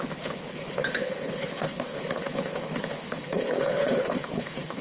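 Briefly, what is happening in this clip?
Paintbrush working watercolor paint in a plastic palette well: faint soft swishing with scattered light taps and clicks.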